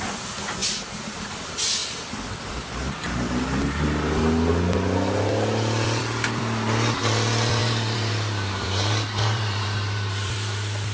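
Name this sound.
truck engine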